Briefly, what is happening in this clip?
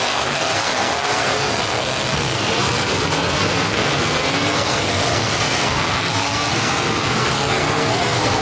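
Several demolition derby cars' engines running and revving hard together, their pitches rising and falling as the cars drive and ram each other in the dirt arena.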